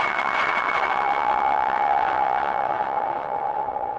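A swelling whooshing drone, a noisy rush with two steady tones in it, that peaks a little under two seconds in and then slowly fades away.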